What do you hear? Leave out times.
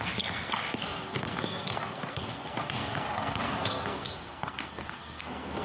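Basketball dribbled fast on a court: a quick, irregular run of sharp bounces.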